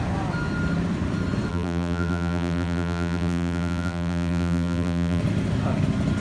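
Heavy vehicle's reversing alarm sounding a string of short single-pitched beeps, over the low, steady running of its engine.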